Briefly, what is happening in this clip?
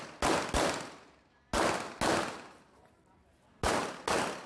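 Pistol fire from an IPSC Production-division handgun.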